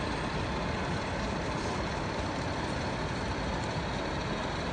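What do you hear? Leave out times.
Steady, even background noise of a busy exhibition hall: a continuous rumble with no distinct events.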